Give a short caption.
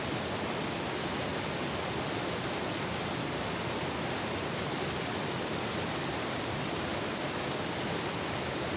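Water pouring over a dam's overflow, a steady rushing roar.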